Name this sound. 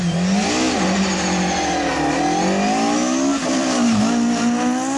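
rally car engine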